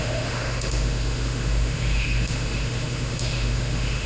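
Computer mouse clicks: a quick double click just under a second in, then two single clicks, over a steady low electrical hum.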